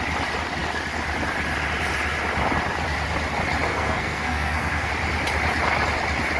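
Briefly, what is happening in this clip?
EMD GL18B two-stroke diesel locomotive running along the line, its engine a steady low drone, with wheel-and-rail noise and wind rushing over the microphone.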